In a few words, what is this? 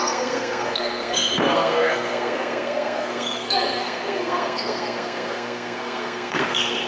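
basketball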